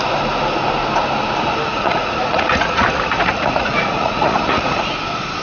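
A 1-inch-scale live steam Pacific locomotive moving off, with a steady hiss of steam and a run of sharp, uneven clicks and knocks between about one and a half and four and a half seconds in.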